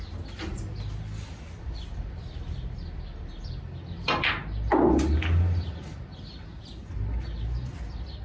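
Snooker balls: a sharp click of the cue tip on the cue ball, then about half a second later a louder click as the cue ball strikes the black, followed by a brief low rumble.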